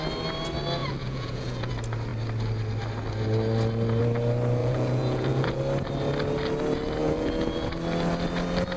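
Mazda MX-5 four-cylinder engine heard from the open cockpit on track: the revs drop about half a second in as the driver lifts off, then climb steadily under acceleration through the rest, over a constant rumble of wind and road noise.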